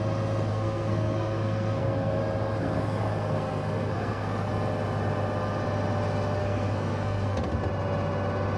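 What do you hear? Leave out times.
Tractor-driven twin vertical auger diet feeder mixer running as feed is tipped into its tub, the augers turning and chopping the load.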